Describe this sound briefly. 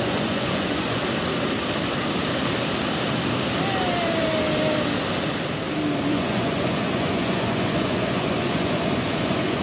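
Steady, even rush of a tall waterfall cascading down a rock face, a continuous hiss of falling water with no breaks.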